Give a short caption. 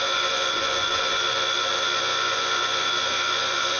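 Rose engine drilling frame's motor-driven cutter running at a steady whine with several fixed tones while it cuts a thread into a white plastic workpiece.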